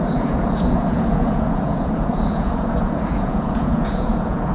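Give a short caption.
Woodland ambience: a steady high-pitched chirping throughout.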